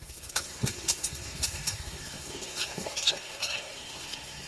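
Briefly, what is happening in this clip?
Irregular footsteps and knocks of a handheld camera being carried on the walk, over a low rumble, with a steady hum of several tones underneath through most of the stretch.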